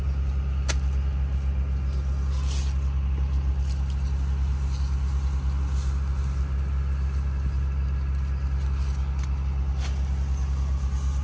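Steady low motor hum, with a few light clicks.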